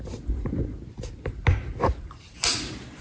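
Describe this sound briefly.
Handling noise: a few sharp knocks and clicks.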